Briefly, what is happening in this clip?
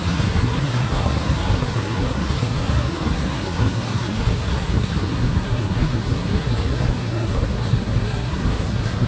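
Steady city-street ambience in rain: a low, fluttering rumble of wind on the microphone under an even hiss.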